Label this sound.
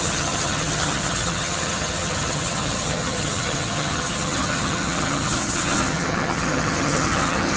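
truck engine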